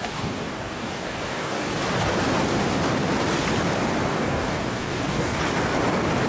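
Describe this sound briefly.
Ocean waves breaking.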